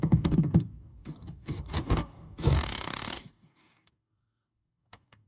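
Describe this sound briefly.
Cordless impact wrench hammering in rapid bursts on a rear sway bar link nut to break it loose, the bolt held from turning by locking pliers. After a short gap comes a run of separate sharp metal clicks as the loosened parts are handled.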